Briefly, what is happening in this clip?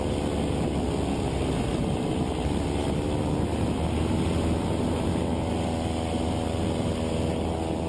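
Paramotor engine and propeller running steadily in flight, heard from right at the pilot's harness, its pitch wavering up and down a few times as the power shifts.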